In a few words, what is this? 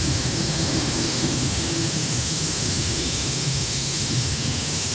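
air spray gun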